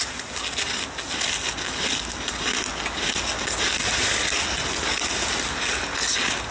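Shaved ice crackling and crunching: a dense run of small crisp cracks, with a few louder sharp cracks about two and a half seconds in.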